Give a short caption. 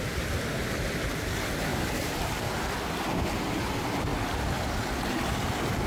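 Steady wash of sea surf and wind, with gusts buffeting the microphone.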